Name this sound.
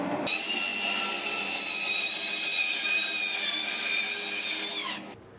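hammer and drill press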